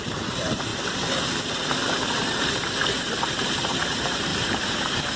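A strong jet of water from a fill hose pouring and splashing into a partly filled fiberglass pool, a steady rushing noise.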